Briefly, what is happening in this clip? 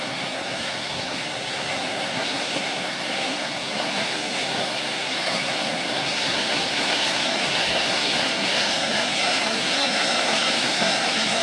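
Inland motor cargo ship pushing a lighter along a canal: a steady rushing noise of the convoy and the water it pushes along the hull, growing louder throughout as the lighter's bow comes alongside.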